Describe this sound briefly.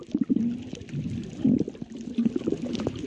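Water gurgling and bubbling, heard underwater, with scattered sharp clicks.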